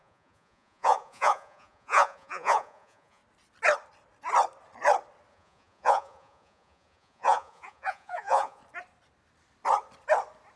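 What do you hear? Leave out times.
Medium-sized dog barking repeatedly, in quick runs of two to four sharp barks with short pauses between.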